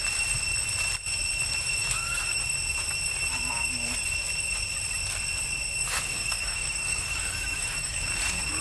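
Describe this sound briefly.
Forest background: a steady high-pitched drone over a low rumble, with a few short, faint chirps now and then.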